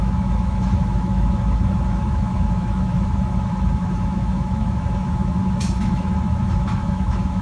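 Steady mechanical hum with a faint high whine, and two faint clicks about five and a half and six and a half seconds in.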